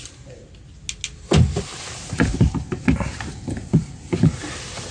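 Irregular knocks and clicks inside a car cabin, as of someone shifting about and handling things in the rear seat. A couple of light clicks come about a second in, then a louder thump, then several more scattered knocks.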